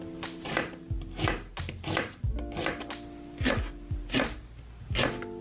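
Kitchen knife slicing an onion and then a Japanese white leek (negi) on a cutting board. The blade knocks on the board in slow, even cuts, about one every three-quarters of a second.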